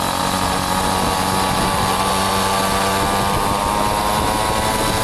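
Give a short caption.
A pocket bike's small petrol engine running under way. Its pitch shifts with the throttle a few times.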